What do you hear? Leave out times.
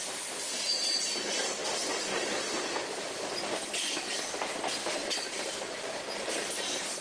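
Freight train's tank cars and boxcars rolling past at trackside: a steady rumble and rattle of steel wheels on rail, with scattered clicks over the rail joints and brief high-pitched wheel squeals now and then.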